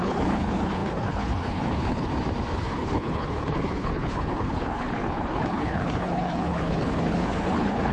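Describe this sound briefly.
Sodi kart engine heard from on board, its revs rising and falling again and again as the kart accelerates and slows through the corners of the track.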